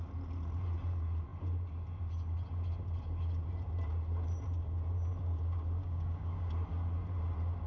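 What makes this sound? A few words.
vehicle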